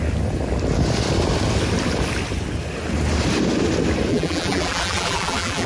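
Small waves breaking and washing up a coarse coral-sand beach, with wind rumbling on the microphone; a wave breaks and washes in about three and a half seconds in.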